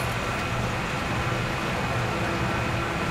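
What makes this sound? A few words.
machine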